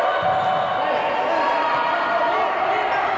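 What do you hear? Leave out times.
Futsal game in an echoing sports hall: players and onlookers shouting, with a few thuds of the ball being kicked on the hard court.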